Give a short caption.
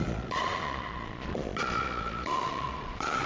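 Pickleball rally.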